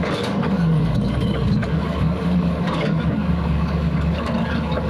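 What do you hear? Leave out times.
Diesel engines of a Hitachi hydraulic excavator digging soil and a light dump truck moving into place beside it, running loud and steady, with a few sharp knocks scattered through.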